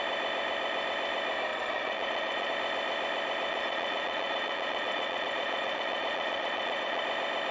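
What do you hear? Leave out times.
Radio-controlled scale construction machines and trucks running: a steady engine-like drone with a whine.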